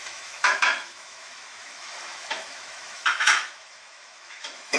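Minced beef sizzling in a metal pan while a slotted metal spoon stirs it, scraping and clanking against the pan in short bursts: about a second in, a pair at about three and a half seconds, and again near the end.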